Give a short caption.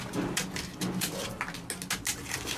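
Dry, dead bark being peeled by hand off a palo de Brasil (Dracaena fragrans) trunk: irregular crackling and snapping clicks.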